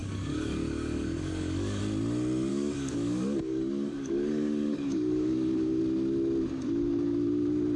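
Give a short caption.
Yamaha TT-R125 dirt bike's four-stroke single-cylinder engine under way, its pitch climbing and dropping again and again as it is run up through the gears.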